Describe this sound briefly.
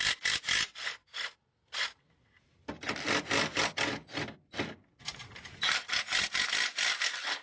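Hand ratchet wrench clicking in quick runs as bolts under the car are worked loose, in bursts separated by short pauses.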